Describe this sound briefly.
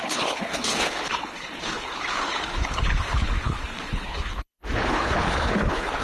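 Wind buffeting the microphone over small lake waves lapping on a pebble shore.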